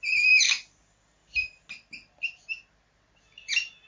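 Marker pen squeaking on a whiteboard as figures are written: one longer squeak near the start, a run of short squeaks in the middle, and another squeak near the end.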